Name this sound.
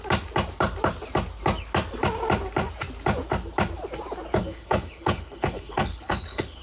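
knife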